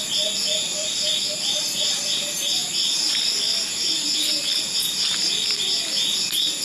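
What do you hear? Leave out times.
Crickets chirping in a faint, steady chorus of rapid high pulses.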